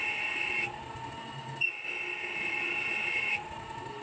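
Small bench-top CNC lathe running as it turns a metal chess piece. The spindle gives a steady whine, and a higher whine comes in twice, for about a second and then for nearly two seconds. Near the end the spindle's tone falls as it slows toward a stop.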